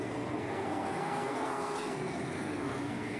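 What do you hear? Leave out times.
A field of dirt-track street stock cars with V8 engines running loud around the clay oval, their engine pitch rising and falling as they throttle through the turns and down the straights.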